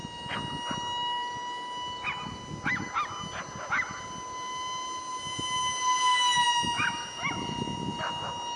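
Small electric ducted fan of a micro RC jet running with a steady high whine that drops slightly in pitch about two thirds of the way through as the throttle eases. Short high yips from an animal come in several clusters over it.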